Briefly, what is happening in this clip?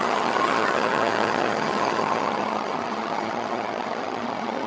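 Siemens Desiro Classic (DB class 642) diesel railcar pulling out of the station past the platform.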